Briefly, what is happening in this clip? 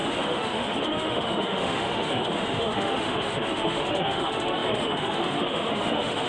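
River water rushing steadily over rapids and rock ledges, a constant even roar, with a steady high-pitched band of crickets above it.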